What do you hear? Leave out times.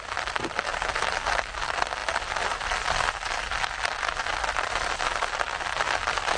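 Steady rain falling on the surface of a lake: an even hiss.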